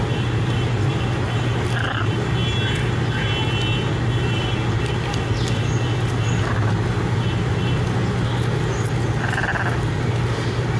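Blue-and-yellow macaws making three short, raspy calls while they eat, the last the loudest, over a steady low hum.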